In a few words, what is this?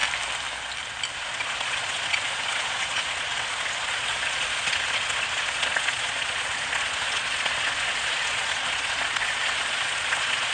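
frying meat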